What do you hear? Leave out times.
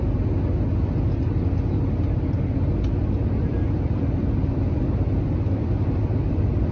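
Bus engine running steadily at motorway speed, a constant drone mixed with road and wind noise, heard from inside the cab.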